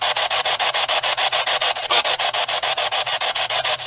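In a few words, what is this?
spirit box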